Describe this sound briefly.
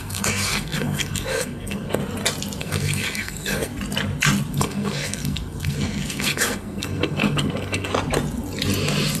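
Close-miked wet mouth sounds of a man eating Thai spicy pork backbone: gnawing and chewing the meat off the bone, with irregular sharp, wet smacks and clicks.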